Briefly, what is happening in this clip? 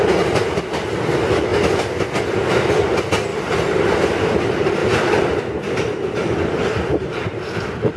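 Siemens-propulsion R160B subway train pulling out of the station. A steady electric motor tone as it starts off turns into a rising whine as it accelerates. The wheels rumble and clatter as the cars run past.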